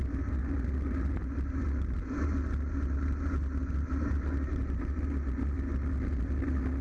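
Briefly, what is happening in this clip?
Steady, loud wind rumble buffeting an action camera's microphone on a road bike descending at speed.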